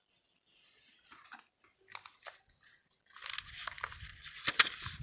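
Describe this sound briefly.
A cardboard incense box being handled close to the microphone.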